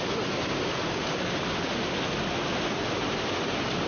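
A loud, steady rushing noise, even and unbroken, like rushing water.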